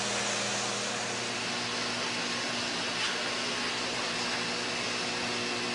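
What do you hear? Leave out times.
Induction heating system running under power.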